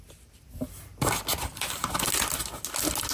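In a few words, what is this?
card pack wrapper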